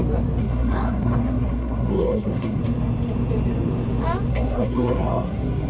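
People talking over the steady low hum of a Shinkansen carriage interior.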